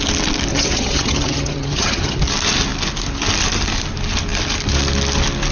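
A clear plastic bag crinkling and rustling continuously as hands grip and open it, with rigid plastic helmet visors inside.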